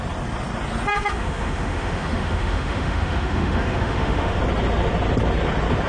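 Semi truck's diesel engine running as the rig pulls slowly past close by, its rumble growing louder. Two short horn toots come about a second in, and a single sharp click about five seconds in.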